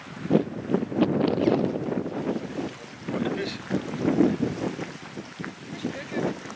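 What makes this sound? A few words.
wind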